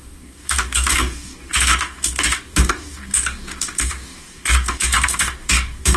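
Computer keyboard typing: short runs of keystrokes separated by pauses, as terminal commands are typed and entered.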